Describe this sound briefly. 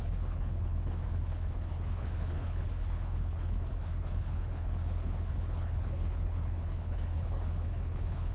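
Tour boat's engine running steadily underway, a constant low drone, with wind noise on the microphone.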